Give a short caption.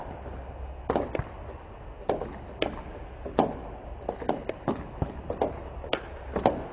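Table tennis multi-ball drill.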